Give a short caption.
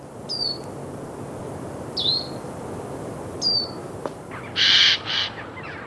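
Male Eurasian jay calling.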